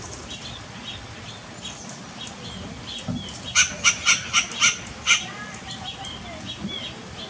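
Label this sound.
squirrel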